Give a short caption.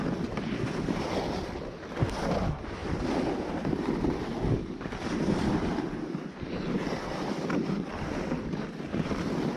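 Wind rushing over a chest-mounted action camera's microphone while skiing downhill, mixed with the skis hissing and scraping over packed snow.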